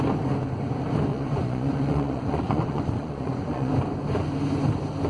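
Ford Transit van's diesel engine running steadily under way, heard from inside the cab with road noise, and a couple of faint knocks from the van.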